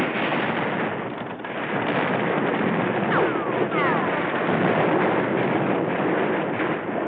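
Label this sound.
gunfire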